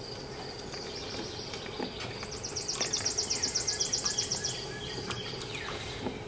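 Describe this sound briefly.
Outdoor ambience.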